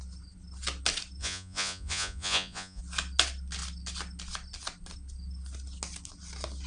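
A deck of tarot cards being shuffled by hand: a quick run of crisp card snaps, about three or four a second, that stops near the end. A low steady hum lies underneath.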